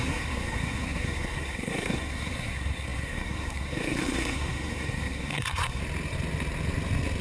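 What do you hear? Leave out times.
Yamaha YZ450F's single-cylinder four-stroke engine revving up and down as the dirt bike is ridden hard along a rough trail, with rattling and scraping from the bike over the ground.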